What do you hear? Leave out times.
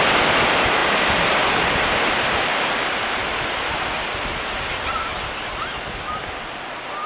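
Small waves washing onto the shore, a steady hiss that swells in surges.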